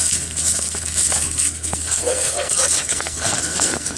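A puppy crunching and rustling dry fallen leaves as it chews and tugs at a feathered bird wing, a dense run of crackles. A brief puppy vocal sound comes about two seconds in.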